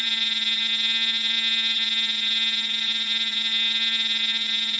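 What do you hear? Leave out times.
Edwards Integrity fire alarm horn strobe sounding a steady, unbroken buzzy horn tone, set to continuous rather than a pulsed pattern.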